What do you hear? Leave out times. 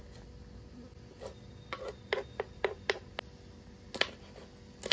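Kitchen knife chopping fresh green leaves on a wooden cutting board.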